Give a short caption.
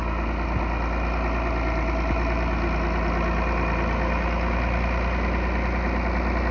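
John Deere 4010's six-cylinder diesel engine running steadily at a low, even speed.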